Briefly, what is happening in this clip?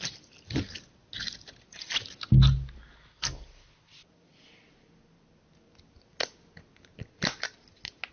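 Clear slime being pressed and kneaded by hand into loose glitter and crushed makeup powder, giving bursts of dense crackling and crunching. Scattered clicks follow.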